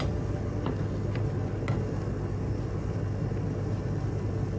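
A few short, light clicks of a plastic ladle against a stainless steel pot while the broth of a simmering whole chicken is skimmed, over a steady low hum.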